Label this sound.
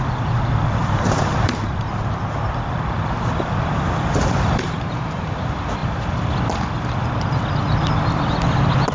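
catcher's mitt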